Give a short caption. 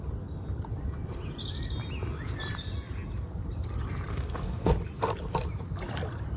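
Small birds chirping over a steady low rumble.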